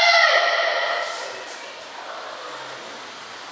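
A boy's loud, high-pitched karate kiai shout right at the start, held for about a second and then fading.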